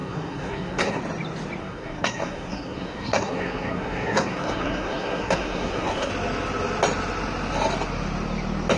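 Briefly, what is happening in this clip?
Metal digging tool striking hard, stony soil as a foundation trench is dug by hand.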